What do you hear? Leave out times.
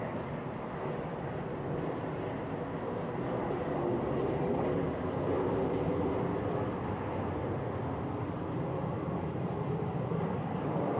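Boeing 737-800's CFM56 jet engines on final approach to landing.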